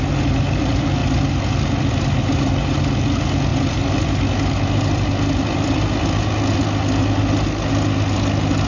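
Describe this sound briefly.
Avro Lancaster's Rolls-Royce Merlin V12 piston engines running at low power on the ground, a loud, steady low drone of engines and propellers.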